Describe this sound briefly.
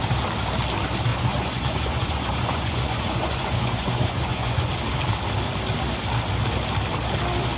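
Several arcing water jets from spouts in a pool wall pouring into the swimming pool, a steady splashing rush of water.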